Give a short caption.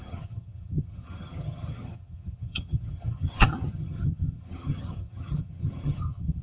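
Low, steady rumble of background noise on a desk microphone, with a few sharp clicks from a computer mouse and keyboard.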